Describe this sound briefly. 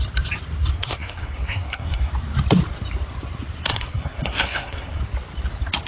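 Machete work on bamboo: a run of quick clicking and scraping as a cane is split into thin strips.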